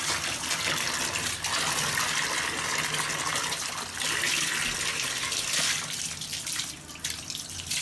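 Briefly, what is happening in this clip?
Water from a tap splashing into a plastic bucket while goat tripe and intestines are rubbed and sloshed by hand, with scattered wet slaps.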